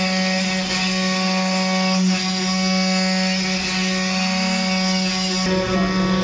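CNC wood-carving machine's spindle running with a steady whine while the bit cuts into wood, giving a harsh hiss over the whine. The cutting hiss thins out near the end while the spindle keeps running.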